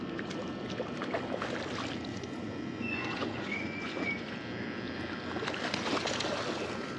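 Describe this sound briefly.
Water sloshing and splashing around a wading angler as he moves through shallow saltwater.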